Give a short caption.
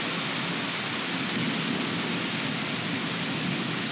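Steady rain with rolling thunder.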